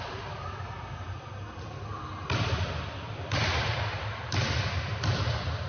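Basketball bouncing on a hardwood gym floor: four loud, sharp bounces about a second apart in the second half, each ringing on in the big hall. A steady low hum runs underneath.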